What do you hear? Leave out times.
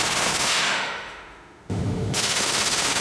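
Full-auto AR-15 rifle firing two long bursts, a fast unbroken string of shots.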